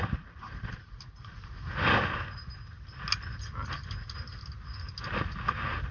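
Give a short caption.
Rope and climbing gear being handled: a series of scrapes, rustles and small metallic clicks as the rope is pulled up and clipped into a quickdraw's carabiner, with hands scuffing on the rock and a low wind rumble on the microphone.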